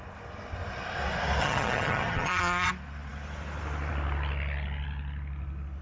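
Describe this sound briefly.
Off-road 4x4 vehicles driving past one after another on a gravel road, engine and tyre noise swelling as each comes close.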